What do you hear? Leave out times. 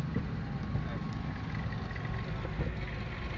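Inside the cabin of a Piper Seneca twin-engine plane: the engines drone steadily on final approach, with a high whine that dies away.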